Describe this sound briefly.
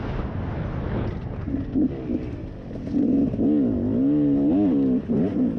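Off-road dirt bike engine under constant throttle changes, its pitch rising and falling over and over as it revs up and drops back, with brief dips a few times as the throttle is rolled off.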